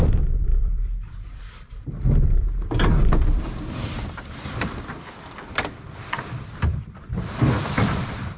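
Canoe hull being dragged off a pickup's tailgate and set down, with a run of hollow knocks and thumps and a long scrape near the end as it slides onto the ground.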